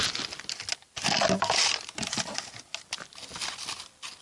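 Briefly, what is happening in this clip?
Handling noise.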